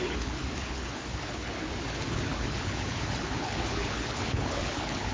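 Steady rain falling, an even hiss, with a single sharp thump about four seconds in.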